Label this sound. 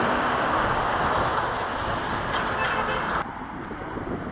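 car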